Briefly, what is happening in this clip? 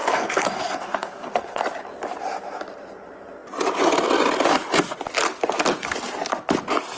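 Plastic packaging crinkling, rustling and tearing as parcels are unwrapped by hand, including a clear plastic bag pulled off a wooden spatula. It comes in bursts of dense crackle with short pauses between them.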